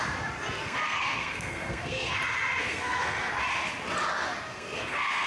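A group of boys shouting a team cheer together, in loud repeated shouts about once a second.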